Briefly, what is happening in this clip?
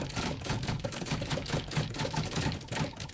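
Typewriter keys clacking rapidly as a line of text is typed out.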